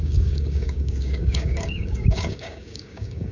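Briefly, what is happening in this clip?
Hands handling raw salmon steaks on a wooden cutting board as they are salted: small taps and clicks.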